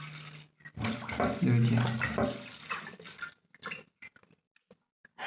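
Water running and trickling in a toilet cistern that is nearly full. The float valve has just been tightened so that it shuts off, and the sound is faint and comes in short spells.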